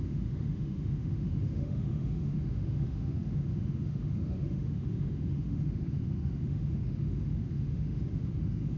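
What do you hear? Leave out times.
Steady low cabin rumble of a Boeing 777-300ER descending to land, engine and airflow noise heard from inside the cabin by the window over the wing.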